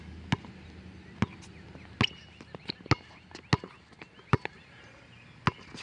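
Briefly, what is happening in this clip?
A basketball dribbled on a hard outdoor court.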